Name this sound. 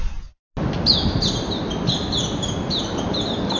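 songbird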